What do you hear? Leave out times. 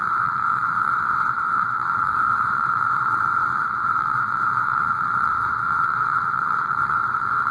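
Dense chorus of cicadas in the trees: one steady, unbroken, mid-pitched drone that neither rises nor falls.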